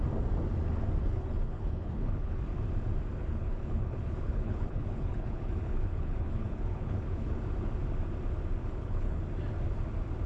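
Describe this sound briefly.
Car driving at a steady pace: a continuous low rumble of engine and road noise.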